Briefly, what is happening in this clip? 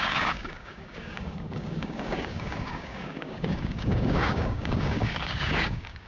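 Skis hissing and scraping through snow.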